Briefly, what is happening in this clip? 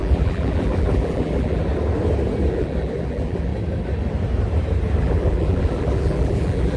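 Freight cars of a long train rolling past close by: a steady rumble and clickety-clack of steel wheels over the rails.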